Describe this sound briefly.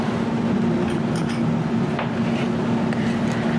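Steady drone of commercial kitchen ventilation with a low, even hum. Now and then a faint click of a knife and tongs against a plastic cutting board as a porterhouse steak is carved.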